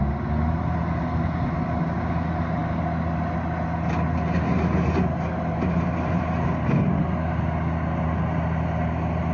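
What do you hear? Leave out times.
Bobcat T300 tracked skid steer loader's diesel engine running steadily, with a few knocks scattered through.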